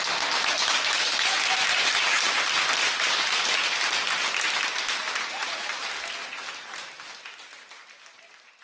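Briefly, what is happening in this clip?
Audience applauding after the punchline of a comic sketch.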